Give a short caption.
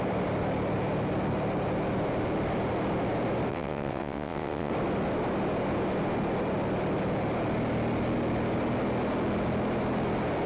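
Ducati M900 Monster's air-cooled L-twin engine running steadily at road speed under heavy wind noise on the camera's microphone.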